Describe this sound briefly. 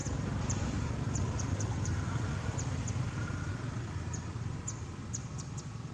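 Steady low outdoor rumble, with many faint, short, high ticks scattered irregularly through it.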